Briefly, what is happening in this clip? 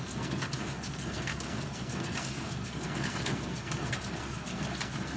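Kubota M8540 tractor's diesel engine running steadily while pulling a square baler and bale accumulator through the hay, with continuous clattering and knocking from the working machinery.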